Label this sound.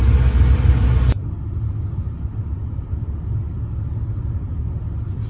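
car interior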